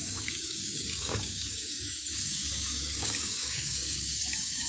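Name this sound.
water spray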